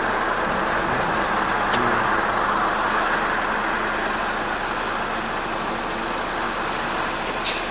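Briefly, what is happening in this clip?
Motor vehicles running on the road.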